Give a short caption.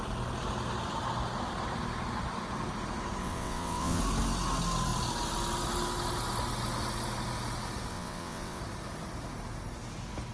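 ScotRail Class 170 Turbostar diesel multiple unit running past at close range, its underfloor diesel engines giving a steady hum over the rumble of wheels on the rails.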